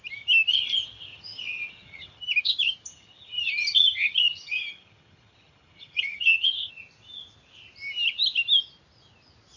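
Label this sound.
bird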